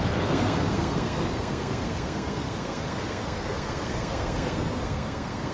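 Sea surf breaking and washing over a rocky shoreline, a steady rushing hiss that is a little stronger in the first second or so.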